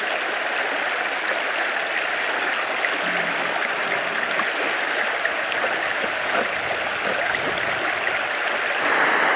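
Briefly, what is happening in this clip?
Mountain creek flowing over a shallow cobble riffle: a steady rush of water.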